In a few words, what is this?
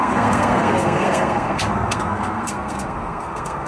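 hand tool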